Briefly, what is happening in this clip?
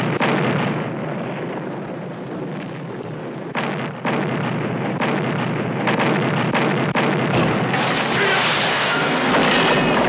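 Naval cannon fire from sailing warships: repeated cannon shots over a continuous noisy din.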